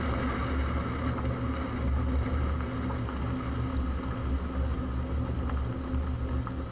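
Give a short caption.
Small SUV (Subaru Crosstrek) driving on a gravel and dirt road.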